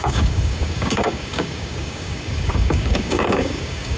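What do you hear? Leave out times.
Scattered light clicks, taps and scrapes of hand tools and a compression-tester hose being handled in an engine bay, as a ratchet with extension and spark plug socket is set into a plug well, over a steady low hum.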